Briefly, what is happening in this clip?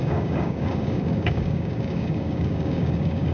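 Airliner cabin noise during the climb just after takeoff: the jet engines and the rushing air make a steady low rumble with a faint steady hum over it.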